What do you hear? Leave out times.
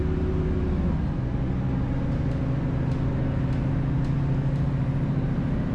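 Scania K230UB bus's 8.9-litre DC9 diesel engine and ZF Ecomat 6HP502C six-speed automatic heard from inside the cabin, pulling as the bus gathers speed. The engine note rises slowly.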